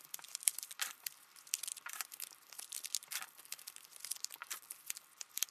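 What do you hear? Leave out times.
Small cardboard eyeshadow packages being opened and handled: a rapid, irregular run of papery crinkles, tearing and light clicks as the pans are pushed out of their sleeves.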